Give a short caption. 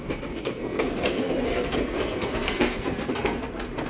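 Sri Lankan passenger train on the Badulla line running steadily, heard through an open carriage window: a continuous rumble of the carriage with the wheels clacking over the rail joints.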